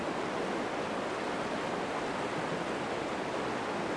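River water rushing steadily over a shallow rocky riffle.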